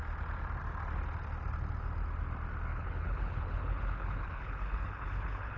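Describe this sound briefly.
Tractor diesel engines running in a steady low rumble.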